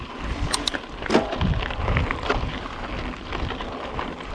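Yeti SB5 mountain bike riding over a dirt trail: tyre and trail noise with low rumbling wind on the microphone, and a few sharp rattling clicks from the bike.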